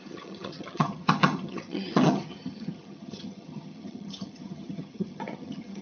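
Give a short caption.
Wooden spoon stirring thick tomato stew in a stainless steel pot, with knocks against the pot.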